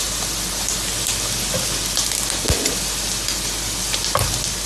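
Fermented pork belly frying in its own rendered fat in a nonstick pan: a steady sizzle with scattered sharp pops and clicks while the pieces are lifted out with metal tongs.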